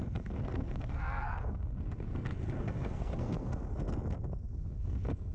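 Heavy, steady wind rushing over a helmet camera's microphone as a skydiver flies under an open ram-air canopy.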